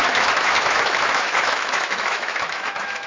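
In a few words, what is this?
applause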